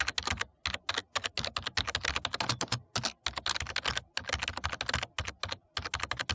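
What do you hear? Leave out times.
Typing on a computer keyboard.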